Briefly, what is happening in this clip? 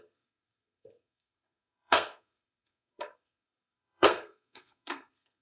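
Plastic party cups set down upside down on a wooden table one at a time.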